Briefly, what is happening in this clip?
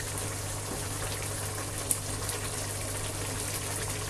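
Pot of egusi soup cooking on a gas hob.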